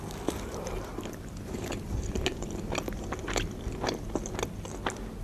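A person biting into and chewing a soft calzone filled with cheese, chicken and sauce, recorded close up: soft, wet chewing with small mouth clicks, and a louder click near the end.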